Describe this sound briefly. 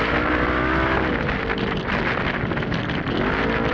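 Open 1000 class UTV engine racing hard.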